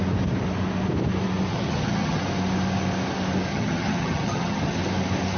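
Steady roar of high-pressure commercial gas burners burning with tall open flames, with a steady low hum underneath.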